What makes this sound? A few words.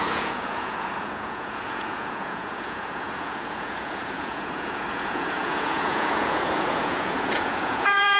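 emergency vehicle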